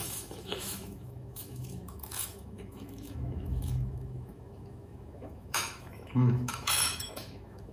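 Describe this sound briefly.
Steel chopsticks scraping and clinking against a foil-covered platter of noodles, with quieter eating sounds.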